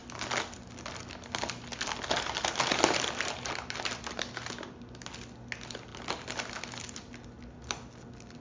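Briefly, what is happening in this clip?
Plastic candy packaging crinkling and rustling as it is handled and pushed into a plastic basket, with a few light knocks.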